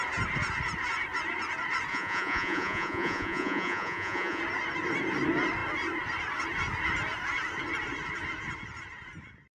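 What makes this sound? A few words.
geese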